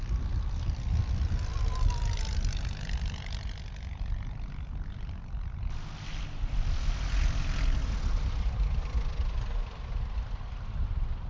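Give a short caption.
Light single-engine propeller airplanes running at power close by, a steady engine-and-propeller drone with heavy low rumble.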